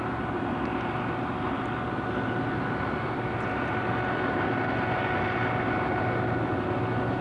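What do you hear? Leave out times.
GE ET44C4 diesel-electric locomotives running under load at the head of a freight train, their V12 GEVO engines droning with a steady whine.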